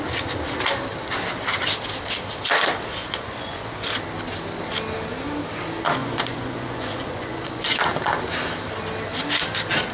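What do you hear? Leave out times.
A small kitchen knife cutting and prying into the white flesh of a palmyra palm fruit, making an irregular string of crisp cuts and scrapes.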